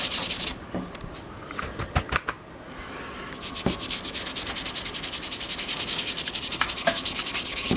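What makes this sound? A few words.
paper rubbing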